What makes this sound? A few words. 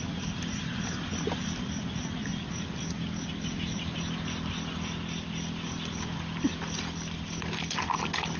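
insect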